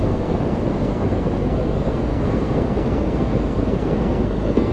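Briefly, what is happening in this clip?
Light-aircraft engine and propeller, a 100-hp Rotax 912ULS in a Zenith STOL CH701, droning steadily on low landing power as the plane floats just above the runway. Wind rushes over the microphone.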